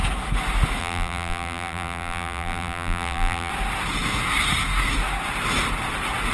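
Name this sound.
skiing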